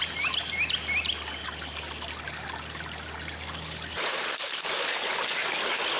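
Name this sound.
water trickle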